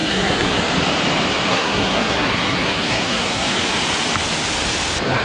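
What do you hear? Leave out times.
Waterfall rushing steadily.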